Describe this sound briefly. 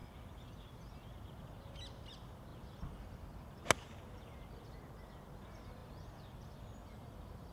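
Golf irons striking balls on full shots.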